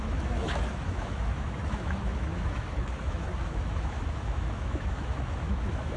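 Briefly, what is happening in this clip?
Steady seaside ambience: a low rumble and hiss of open-air wind and small waves washing against the rocky shore.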